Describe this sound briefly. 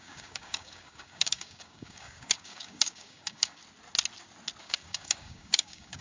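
Long silambam staffs clacking against each other in sparring.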